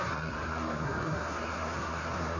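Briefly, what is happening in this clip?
13-horsepower engine-driven high-pressure sewer jetter idling.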